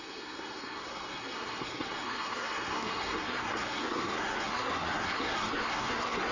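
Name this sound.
water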